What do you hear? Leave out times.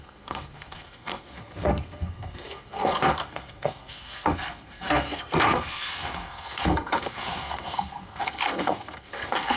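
Metal hand tools and small workpieces clinking, knocking and being set down on a workbench, in scattered sharp knocks, with quieter scraping and rubbing between them.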